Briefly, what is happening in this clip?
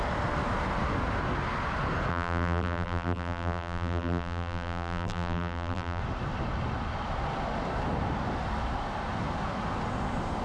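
Cars and trucks passing on a busy arterial road, heard over a steady low wind rumble on a bicycle-mounted action camera's microphone.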